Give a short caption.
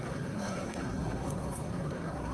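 Steady low outdoor rumble with scattered small, sharp clicks and crackles as hands press the roots of a kalanchoe cutting into loose potting soil in a pot.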